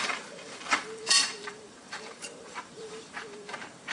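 A child's baseball bat swung through the air with a short whoosh, followed by a couple of sharp knocks, the loudest just over a second in.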